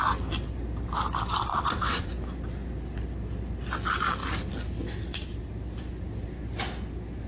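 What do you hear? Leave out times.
Kitchen knife slicing green bell peppers on a plastic cutting board: scattered crisp cuts and light taps of the blade on the board.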